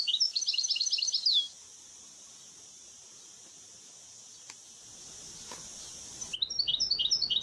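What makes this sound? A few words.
songbird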